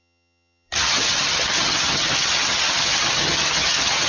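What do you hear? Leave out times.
Hailstorm with heavy rain pelting down: a dense, steady hiss dotted with sharp ticks of hailstones striking.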